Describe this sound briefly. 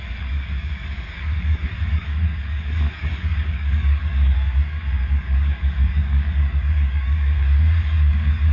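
Wind buffeting a camera microphone in flight under a tandem paraglider.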